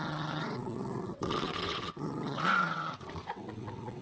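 West Highland white terrier growling in long, continuous growls, broken twice briefly and fading away near the end.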